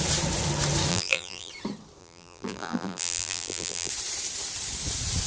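Hand-pumped pressure sprayer misting liquid onto a brisket on the smoker grate: a steady hiss that starts about halfway through, after an abrupt drop in the background hum and a few soft knocks.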